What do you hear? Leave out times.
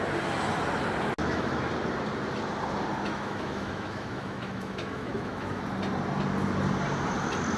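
Street traffic: motor-vehicle engines running and passing close by, with road noise whose pitch rises and falls.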